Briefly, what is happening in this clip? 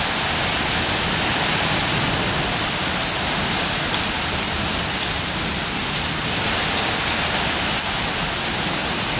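Steady heavy rain falling in a thunderstorm.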